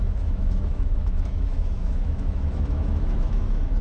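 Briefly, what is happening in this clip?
Cabin noise of a 1996 Suzuki Jimny JA22 on the move: its 660 cc three-cylinder engine running under a steady low road rumble.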